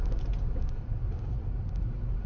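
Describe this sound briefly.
Steady low rumble of a car's engine and tyres, heard from inside the cabin while driving on a highway.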